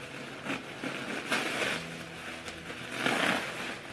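Packaging being unwrapped by hand, crinkling and rustling, with two louder crunching bursts, about one and a half seconds in and again about three seconds in.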